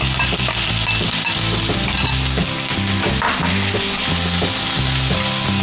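Fried squid pieces tipped into a nonstick frying pan of sautéing onions and scallions, then stirred with chopsticks: steady sizzling with many small clicks and scrapes of the chopsticks against the pan. One sharper click about three and a half seconds in is the loudest moment.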